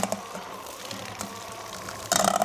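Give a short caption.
A KitchenAid cordless hand mixer runs with a steady motor hum, its beaters shredding cooked chicken breasts in a stainless steel bowl. Sharp clatters come now and then as the beaters knock against the bowl.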